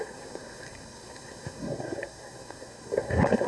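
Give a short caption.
Water sounds from a swimmer diving under, heard on a camera partly underwater.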